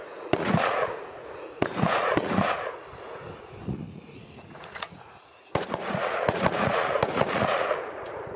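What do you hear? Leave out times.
Aerosol spray-paint can hissing in bursts: four short sprays.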